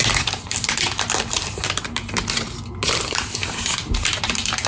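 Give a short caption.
Crinkly plastic wrappers of Lotte Choco Pie snack cakes being torn open and crumpled by hand, one packet after another.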